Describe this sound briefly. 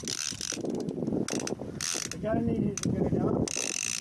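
Large conventional fishing reel being cranked, its gears and ratchet running in stop-start runs as line is wound in on a hooked fish.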